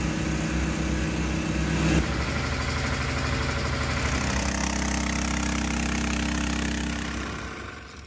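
Portable engine-driven water pump running steadily while pumping out floodwater. The engine note changes about one and a half seconds in, and the sound fades out and cuts off just before the end.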